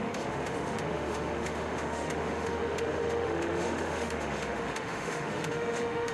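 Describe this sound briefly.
Car engine and road noise inside the cabin while driving.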